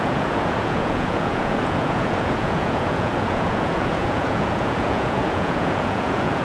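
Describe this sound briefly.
Fast, shallow mountain stream rushing over boulders and cobbles: a steady, even rush of water.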